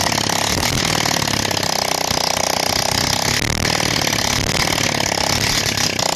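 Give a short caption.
Hero Honda Splendor Plus single-cylinder four-stroke engine starting and running, its first start after a new bore and piston have been fitted.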